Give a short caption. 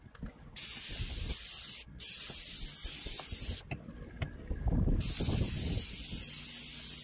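Airless paint sprayer spraying steel primer undercoat from its gun tip onto a corrugated steel roof.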